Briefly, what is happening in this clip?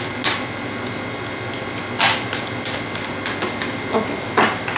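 Deck of oracle cards being shuffled by hand: a run of soft, irregular card clicks and taps.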